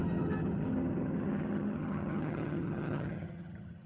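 Bus engine running with a steady low hum as the bus drives away, fading out over the last second or so.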